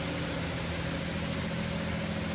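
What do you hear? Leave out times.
Washworld Razor touchless in-bay car wash running: a steady hiss of high-pressure water spray over the hum of its pump motors.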